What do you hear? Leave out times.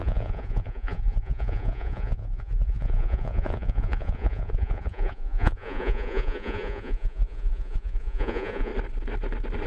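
Water ski planing across the water at speed, heard from a camera mounted on the ski: a continuous rushing hiss of spray over a low rumble, with many sharp ticks of water hitting the camera housing.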